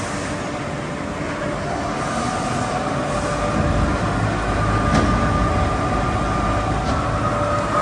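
Scharmann Heavycut 3.3 floor-type boring machine running, its heavy rotary table moving on the floor ways: a steady mechanical hum with whine tones. A deeper rumble builds from about three and a half seconds in, with a single sharp click about four and a half seconds in.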